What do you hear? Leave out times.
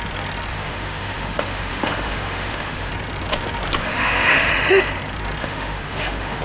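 Steady hiss and low hum of an old film soundtrack.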